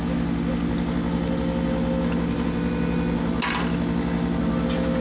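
A steady low hum from a running appliance or fan, with a single short sharp knock about two-thirds of the way through as a piece of cork bark is handled in a plastic enclosure.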